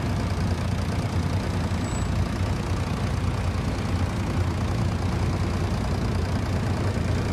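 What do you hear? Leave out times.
Vintage tractor engine running steadily as it pulls a mounted plough through stubble.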